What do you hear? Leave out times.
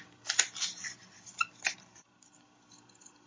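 Hard plastic parts of a Hot Wheels Auto Dealership playset being handled and fitted together: irregular clicks, taps and scrapes, with several louder snaps.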